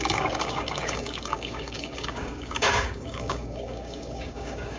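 Warm milk being poured from a saucepan into a stoneware mug of chaga tea: a steady, faint pouring trickle, with a brief louder burst about three seconds in.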